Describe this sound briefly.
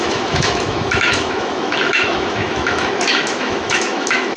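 Glass marbles rolling down a wooden slope with a wavy groove, clicking sharply against each other and the wood in irregular runs as they bunch up in the curves. A steady low hum lies underneath.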